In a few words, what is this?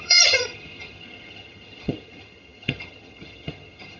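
squeaky toy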